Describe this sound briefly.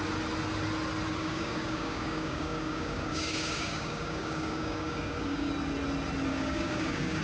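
Metro trains, one of them an Alstom NS-16, running through a station: electric motors whining and wheels running on the rails.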